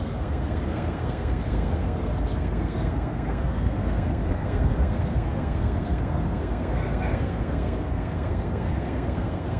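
Low, steady rumble of open-air background noise on a handheld microphone, with faint scattered ticks.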